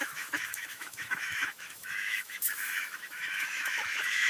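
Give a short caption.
A flock of mallards chattering with many overlapping low quacks while they feed, with short clicks of bills pecking at grain on gravel.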